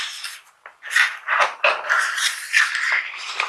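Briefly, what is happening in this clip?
Gloved hands handling a cardboard product box.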